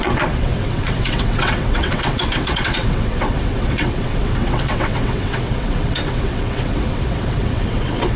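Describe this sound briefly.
Irregular clicks and light taps from the Philco 48-1826 console's old record changer as its tone arm is handled, lifted and moved.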